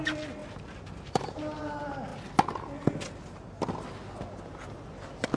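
Tennis ball rally on a clay court: sharp racket strikes and ball bounces, roughly one every second, several in a row.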